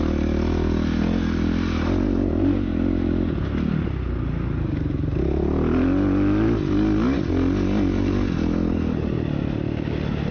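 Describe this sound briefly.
Off-road motorcycle engine running and revving up and down as it is ridden in a race, heard close up from a camera on the rider or bike.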